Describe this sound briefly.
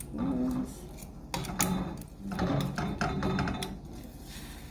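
Metal tongs clicking and scraping against a stainless steel pan as dried egg noodles are stirred and pulled apart in broth, in irregular clinks.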